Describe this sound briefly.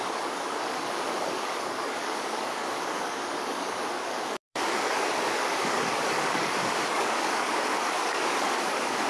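Muddy floodwater of a flash-flooded stream rushing and churning in a steady, loud torrent.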